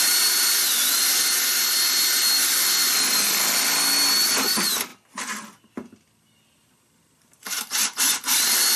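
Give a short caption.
Cordless drill with a 3/4-inch bit boring holes through the plastic lip of a bucket.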